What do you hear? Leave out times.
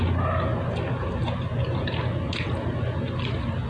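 Close-up eating sounds of instant noodle soup: slurping and chewing, with a few sharp clicks of the spoon and chopsticks against the bowl.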